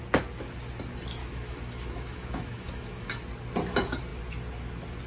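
Metal spoon and fork clinking and scraping against a glass plate while eating, a few sharp clicks, the loudest about half a second in and a small cluster near the end, over a steady low hum.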